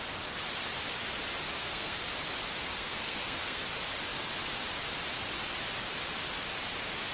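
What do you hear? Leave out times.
Steady, unchanging static hiss with no other sound: the noise of a VHS tape's audio track.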